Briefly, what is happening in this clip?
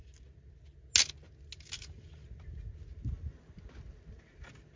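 Dry sticks cracking and knocking as firewood is broken by hand and laid on a small smoking fire.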